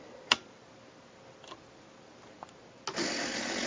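Two sharp clicks near the start, then about three seconds in the RC servos of a scale 747 model's landing gear doors whir for about a second as the doors swing shut.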